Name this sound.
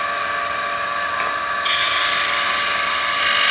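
wood lathe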